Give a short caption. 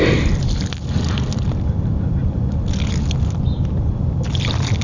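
A thin stream of liquid falls and splashes, trickling onto rocks and gravel.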